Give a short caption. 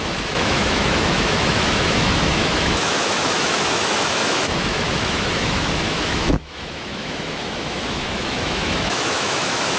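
River water pouring over a low timber weir: a loud, steady rush of whitewater. Its tone and level shift abruptly a few times.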